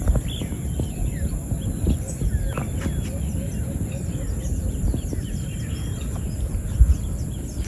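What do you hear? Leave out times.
Outdoor ambience of scattered short bird chirps over a steady high-pitched buzz and a low rumble.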